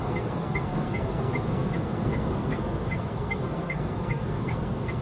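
Car interior driving noise: steady road and engine rumble while cruising, with a light, even ticking about two and a half times a second.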